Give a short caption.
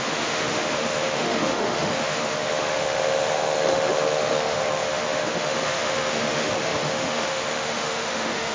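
Small two-stroke Mercury 3.3 outboard motor running at a steady speed, pushing an inflatable boat along during its break-in, with wind on the microphone and water rushing past the hull.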